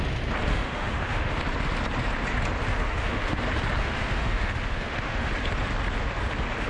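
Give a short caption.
Steady wind noise on a GoPro action camera's microphone while riding a mountain bike over rough ground.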